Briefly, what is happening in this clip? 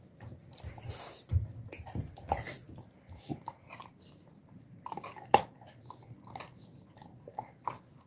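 Alabai (Central Asian Shepherd Dog) puppy chewing and gnawing a piece of raw meat.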